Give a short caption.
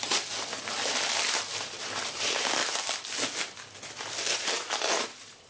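Plastic packaging crinkling and crackling as it is handled and unwrapped.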